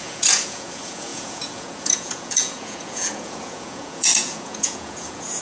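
Light clicks and taps of red number strips being picked up and set down on an addition strip board, half a dozen separate clicks, the loudest a quick double click about four seconds in.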